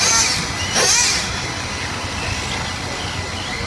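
Electric RC short-course trucks racing on dirt: two brief bursts of electric motor whine with tyre hiss, one at the start and one about a second later, their pitch sliding up and down, over a steady low background.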